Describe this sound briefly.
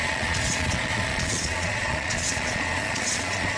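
Portable bucket milking machine running under vacuum.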